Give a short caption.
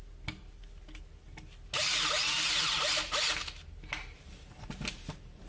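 Drill running in a few short spurts.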